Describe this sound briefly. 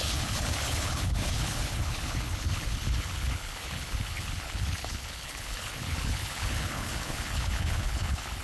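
Cut okra sizzling in hot oil on an iron tawa, a loud even hiss that starts as the okra hits the pan.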